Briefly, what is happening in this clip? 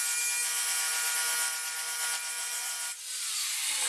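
Power tool spinning a stainless steel shrinking disc against the steel front valance, a steady motor pitch with a rasping rub as friction heats the high spots to shrink the metal.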